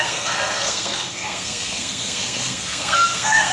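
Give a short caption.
A bird calling faintly.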